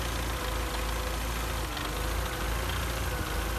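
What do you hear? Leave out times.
A Mercedes-Benz CLK 230 Kompressor's supercharged 2.3-litre four-cylinder engine idling steadily, with a faintly wavering whine over the low rumble.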